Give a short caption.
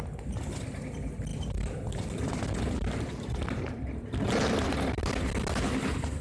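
Inside a moving Mercedes-Benz Citaro city bus: steady engine rumble and road noise.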